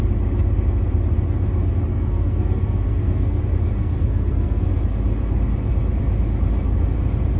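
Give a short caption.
A DAF CF 480 lorry's PACCAR MX-13 diesel engine and road noise while driving.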